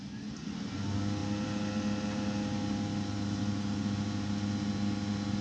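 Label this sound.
blower motor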